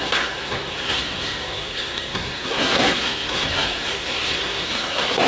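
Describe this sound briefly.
Clothes and a backpack rustling and shuffling as they are handled and packed, with several short, louder rustles spread through, over a steady background hiss.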